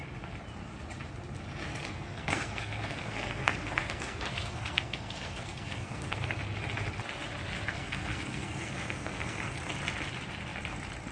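Bicycle tyres crunching and crackling over a gravel driveway as a bike rolls past, with a couple of sharper clicks from the stones.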